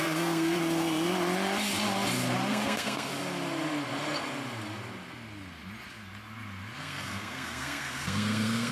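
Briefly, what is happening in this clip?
Off-road race cars' engines revving hard on a dirt track, rising and falling in pitch with each throttle change and gear shift.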